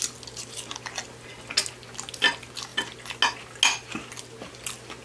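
Metal fork clinking and scraping on a ceramic plate while scooping food, in scattered sharp clicks, the loudest a little under four seconds in.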